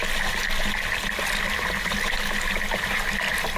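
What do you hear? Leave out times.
Water splashing and lapping around a kayak on open water, with many short sharp splashes and knocks scattered throughout.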